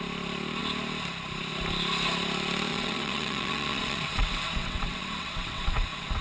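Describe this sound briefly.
Dirt bike engine running at speed along a rough dirt track, its pitch rising and falling with the throttle.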